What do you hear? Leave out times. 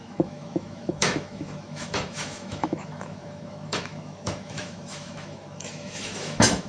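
Small clicks and taps of metal tools and tiny parts being handled on a desk, scattered and irregular.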